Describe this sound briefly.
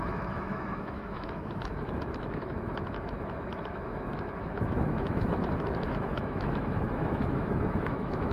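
Wind rumbling over a bicycle-mounted camera's microphone while riding along a city street.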